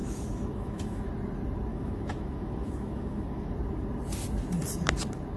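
Low, steady rumble of a car's engine and road noise heard from inside the cabin as the car creeps forward, with a few faint clicks.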